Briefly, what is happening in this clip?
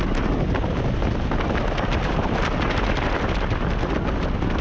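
Heavy wind buffeting the microphone on a motorcycle in motion: a steady, loud rumble.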